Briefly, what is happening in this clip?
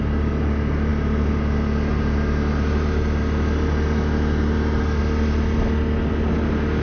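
Can-Am ATV engine running steadily at a low cruising speed.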